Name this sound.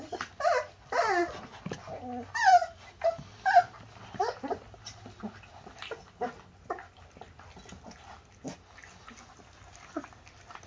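puppy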